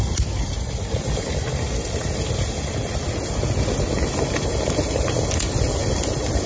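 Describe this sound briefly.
Wood fire burning in a stainless steel Firebox stove with a kettle of water heating on it toward the boil.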